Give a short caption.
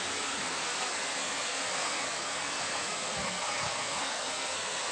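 Staubbach Falls' water and spray coming down close by in a loud, steady rush.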